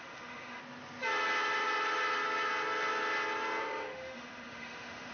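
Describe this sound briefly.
Diesel freight locomotive's multi-chime air horn sounding long, long, short, long, the standard grade-crossing warning. The locomotives' engines and the rolling train drone steadily between the blasts.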